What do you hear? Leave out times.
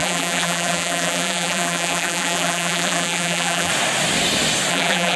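CFM56 turbofan engine of a Boeing 737 running steadily on the ground on its first start: a constant rushing hiss with a faint high whine.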